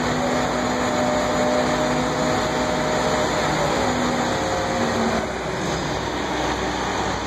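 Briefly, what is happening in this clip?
Crane engine running steadily while it lowers a precast concrete wall panel, a machine drone with a whine that slowly wavers in pitch. The sound drops a little in level late on.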